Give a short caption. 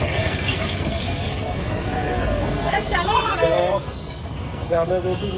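Busy street traffic noise, with a motor scooter passing close by and people's voices around.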